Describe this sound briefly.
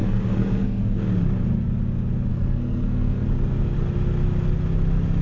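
V8 car engine under hard acceleration, heard from inside the cabin.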